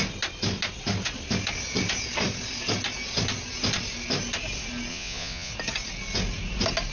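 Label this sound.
hammering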